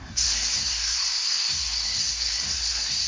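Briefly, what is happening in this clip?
Electric tattoo machine buzzing steadily while working on skin.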